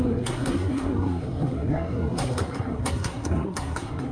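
Grocery store ambience: a steady low hum with many light clicks and taps scattered through it.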